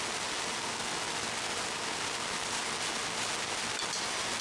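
Steady, even hiss of background noise, with two light clicks near the end as pecan halves slide off a small plate onto a pancake.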